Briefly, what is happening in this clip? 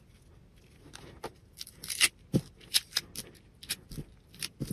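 Small plastic parts of a Logitech M185 mouse being handled and fitted together: faint, irregular light clicks and taps.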